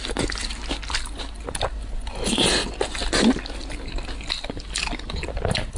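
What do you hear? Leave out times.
Close-miked eating sounds of a person chewing a mouthful of mapo tofu and rice.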